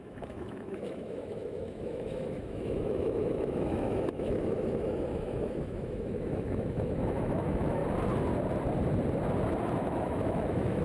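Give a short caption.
Longboard wheels rolling fast on asphalt during a downhill run.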